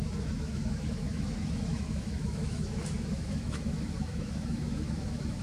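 Steady low rumble with no clear rhythm or pitch, with two faint ticks a little after the middle.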